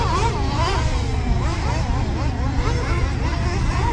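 Several radio-controlled gas trucks' small engines running together, their overlapping whines rising and falling in pitch as the trucks speed up and slow down around the track.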